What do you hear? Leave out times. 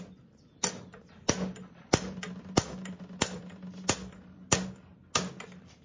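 Hammer striking a pointed punch held against the seal of an old wheel hub bearing clamped in a vise.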